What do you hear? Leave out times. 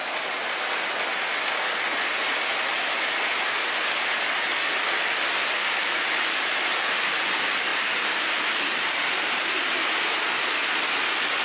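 OO gauge model freight train of covered hopper wagons rolling along the track: a steady rattling rush of metal wheels on rail, with no engine note.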